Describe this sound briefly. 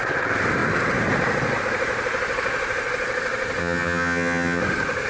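Suzuki V-Strom motorcycle riding slowly along a dirt road, heard faintly from a helmet camera. A steady engine note runs under irregular low rumbles.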